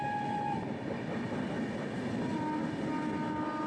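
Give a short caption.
Train running on the rails with a steady rumble, while train horns sound several times.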